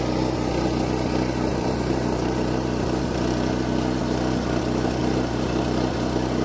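Small pull-start gasoline engine on a K&M rock crusher running steadily at one constant speed while the crusher grinds gold ore.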